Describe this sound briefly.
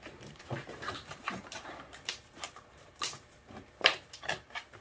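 Hard plastic snowmobile console panel being handled and pressed into place by hand: scattered clicks, knocks and rubbing.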